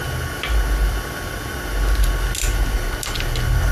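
Quarter-inch drive socket tool tightening a small oil pump bolt: a few scattered light metallic clicks, one about half a second in, a couple around the middle and a quick cluster near the end, over a low background hum.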